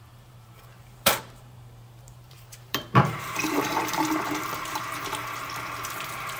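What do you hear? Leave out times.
Manual toothbrush scrubbing teeth, quiet and steady over a low hum.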